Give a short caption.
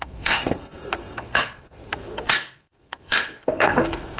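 Hatchet chopping into a wooden block, roughing out a spoon blank.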